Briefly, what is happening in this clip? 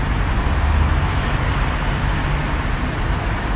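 Steady city traffic noise.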